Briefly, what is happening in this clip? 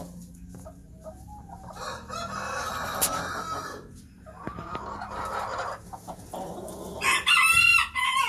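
Chickens calling in a coop.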